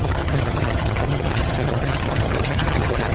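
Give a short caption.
Steady rain falling on paving and grass, a dense patter of small drop ticks over a constant hiss, with a steady low rumble underneath.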